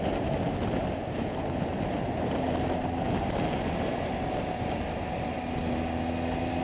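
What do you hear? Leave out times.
Scooter engine running under way with heavy wind noise on the onboard microphone.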